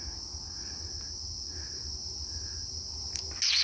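Crickets trilling in a steady, high, even drone. Near the end, a quick run of three or four short, loud rustling crunches begins.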